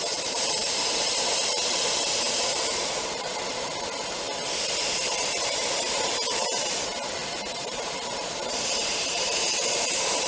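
Belt grinder running with a fresh 120-grit belt while a knife blade is sharpened on it: three passes of steel against the abrasive, each a hiss of two to three seconds, with the machine's steady running between them.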